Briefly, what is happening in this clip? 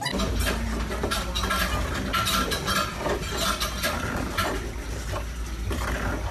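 Metal ladle scraping and clinking against a stainless steel pan as thick chili garlic paste is stirred, in irregular strokes.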